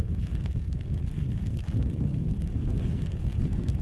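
Gusty wind buffeting the microphone: a loud, uneven low rumble that swells and dips.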